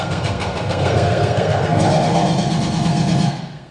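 A loud mechanical whirring rattle, made of rapid even clicks, that starts suddenly and fades out after about three and a half seconds.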